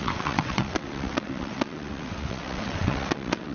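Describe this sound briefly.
Fireworks display firing a rapid, continuous barrage: many sharp bangs and crackling from shell bursts and shoreline comets over a constant low rumble.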